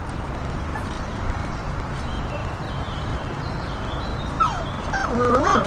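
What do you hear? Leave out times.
Cocker spaniel puppies whimpering and squeaking.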